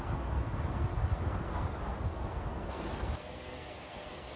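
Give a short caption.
Wind rumbling on the chest-mounted phone's microphone as a mountain bike rolls along the road.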